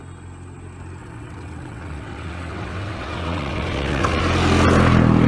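A motor vehicle's engine grows steadily louder as it approaches, passing closest near the end with a rush of road noise.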